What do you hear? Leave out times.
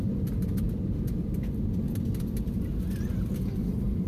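Airbus A321neo landing rollout heard from the cabin.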